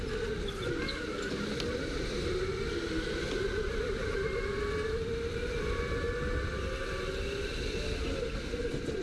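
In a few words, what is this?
go-kart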